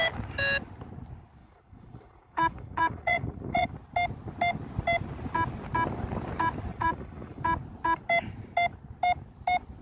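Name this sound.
variometer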